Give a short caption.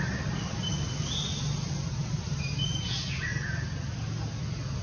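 Birdsong.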